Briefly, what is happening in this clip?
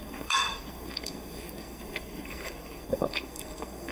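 Someone eating breakfast with a metal fork off a plate: quiet chewing, with a few sharp clinks of the fork against the plate scattered through.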